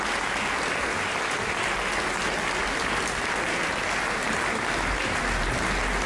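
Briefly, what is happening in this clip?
Concert audience applauding steadily, a dense, even clapping.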